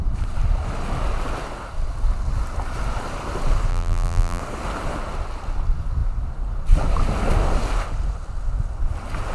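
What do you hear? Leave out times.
Surf.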